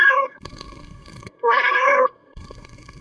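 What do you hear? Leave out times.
Domestic cat purring steadily, broken by two pairs of loud meows.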